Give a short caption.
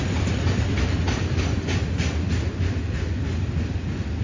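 Steel-coil-laden freight wagons rolling steadily past.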